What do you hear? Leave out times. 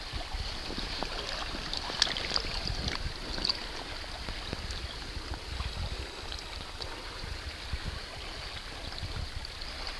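Shallow river water rippling and lapping close to the microphone.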